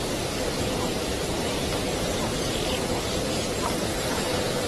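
Steady outdoor background hiss with a faint steady hum and a few faint, short high calls; no clear sound from the leopard or the porcupine.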